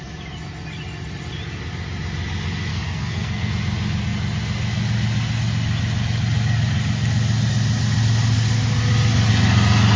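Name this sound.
diesel locomotive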